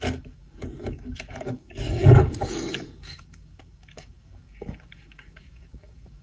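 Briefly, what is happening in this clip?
Handling noises from cordless power tools being picked up and set down.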